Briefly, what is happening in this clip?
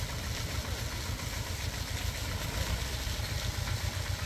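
Farm tractor's diesel engine running steadily at low revs close by, an even low chugging throughout.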